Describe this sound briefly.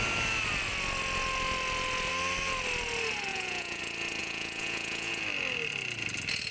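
Echo (Kioritz) backpack mist blower's 41 cc two-stroke engine: a short burst that dies away.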